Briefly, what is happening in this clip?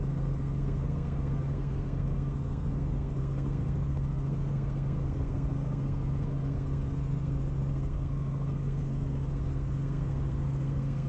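Helicopter engine and rotors running steadily in flight, heard from inside the cabin.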